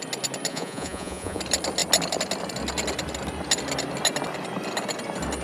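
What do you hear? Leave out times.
A column of soldiers marching in boots over stone steps and paving: a dense clatter of many footsteps, with a low rumble coming and going underneath.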